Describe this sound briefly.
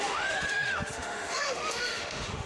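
Voices of people nearby talking and calling out, several raised high-pitched calls among them, over outdoor background noise.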